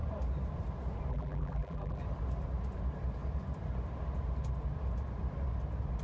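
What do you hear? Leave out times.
VIA Rail LRC passenger train running, heard from on board: a steady low rumble with a faint steady tone above it and light scattered ticks.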